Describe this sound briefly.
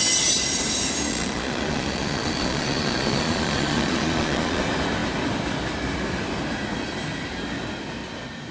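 Freight train tank cars rolling past on a curve, their steel wheels squealing on the rails in long high-pitched stretches over a low rumble of the cars.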